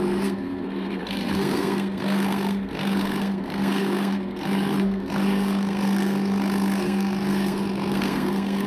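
Power hammer fitted with thumbnail shrinking dies running, its rapid strokes putting shrinks into the bunched-up corner of a hand-formed sheet-metal panel. It runs steadily with a constant hum and stops briefly several times in the first half as the panel is moved between hits.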